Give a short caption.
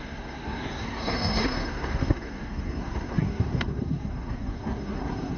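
Peppercorn A1 Pacific steam locomotive 60163 Tornado and its coaches moving slowly over station pointwork: a steady rumble of wheels on rail, brief squeals from the wheels and several sharp metallic clanks.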